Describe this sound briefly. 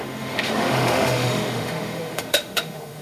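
Close-miked chewing of fried rice, with wet mouth sounds and many short, sharp crunchy clicks.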